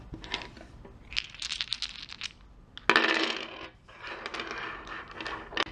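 Small letter dice clattering onto a tabletop and rattling as they tumble, in several bursts of sharp clicks. The loudest clatter comes about two and a half seconds in.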